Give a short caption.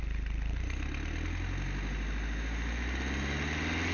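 Alfa Romeo Giulietta 1.6 diesel heard right at its tailpipe, through a de-restricted exhaust.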